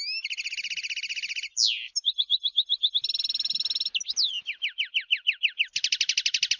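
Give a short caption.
European goldfinch singing: long phrases of fast trills, buzzy rattles and quick rising and falling whistled notes.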